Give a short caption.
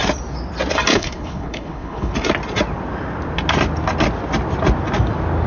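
Spade digging into soil and stones: irregular scrapes, knocks and clinks of the metal blade, a few of them sharp and loud.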